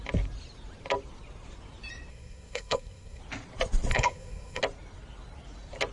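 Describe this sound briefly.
White-naped jays pecking at papaya close to the microphone: scattered sharp taps and knocks of beaks on the fruit.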